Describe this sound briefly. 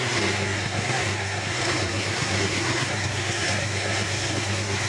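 GE Genesis P32AC-DM diesel locomotive running with a steady low hum and drone as it draws a Metro-North Shoreliner train slowly through the station.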